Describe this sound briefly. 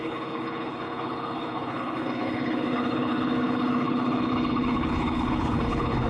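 Diesel locomotive engines running and growing louder as the train approaches.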